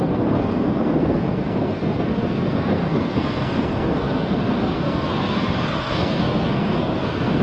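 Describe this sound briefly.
Boeing 777 airliner's twin jet engines running at low thrust as it taxis and turns onto the runway: a steady jet roar.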